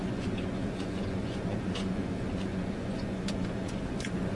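Steady low hum inside a car's cabin from the idling engine, with a few faint clicks from chewing.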